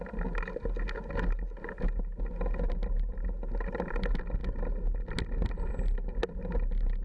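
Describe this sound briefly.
Off-road motorcycle engine running steadily at low speed, with frequent clicks and knocks as the bike jolts over rocks.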